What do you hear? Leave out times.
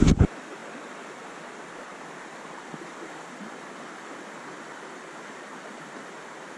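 Steady rush of a flowing stream running over a riffle.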